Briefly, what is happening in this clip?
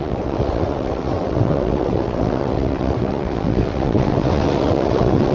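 Wind buffeting the microphone.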